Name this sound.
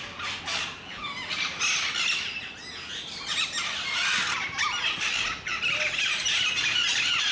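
parrot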